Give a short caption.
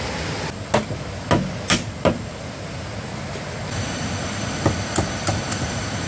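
Hammering.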